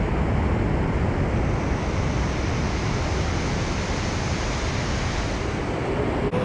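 Waterfall rushing down over rock slabs: a loud, steady rush of white water, with a brief break about six and a half seconds in.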